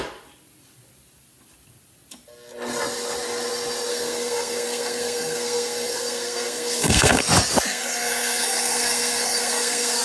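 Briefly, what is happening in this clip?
A few scattered knocks and clicks of handling at the mixer bowl.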